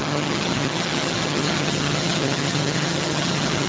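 Fire boat running fast across open water: a steady low engine drone under the rush of water, spray and wind.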